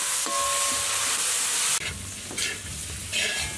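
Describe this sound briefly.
Raw rice grains toasting in a hot wok while a metal spoon stirs them.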